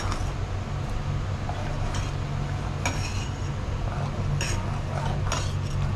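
A steel ladle stirs sambar in a pressure cooker, scraping through the thick liquid and clinking against the metal pot several times, over a steady low hum.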